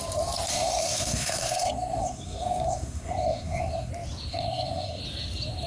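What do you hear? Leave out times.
Birds calling.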